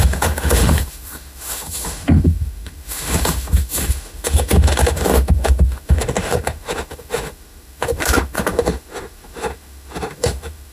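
A cat rolling and pawing on a woven cat scratcher: crackling, scratchy rustles and clicks of claws and fur on the woven fibres, coming in irregular spurts with quiet gaps.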